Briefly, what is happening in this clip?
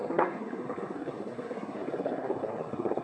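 Mil Mi-8-family military helicopter flying overhead, its rotor and turbines making a steady drone.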